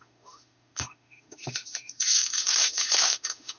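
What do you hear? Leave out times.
Hockey trading cards being handled.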